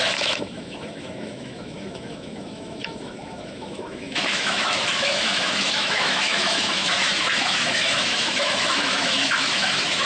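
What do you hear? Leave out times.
Water trickling and splashing down over rocks into a stone cistern, heard in two stretches.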